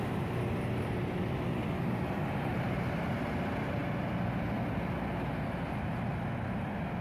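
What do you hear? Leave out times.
Loram rail grinder train passing close, its diesel engines and wheels giving a loud, steady rumble.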